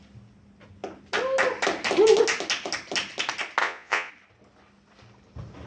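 A small audience clapping for about three seconds, starting a little over a second in and dying away near the four-second mark, with a voice briefly calling out over the clapping.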